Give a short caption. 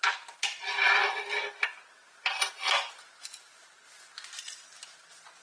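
Pressed-steel toy road grader parts handled and fitted together.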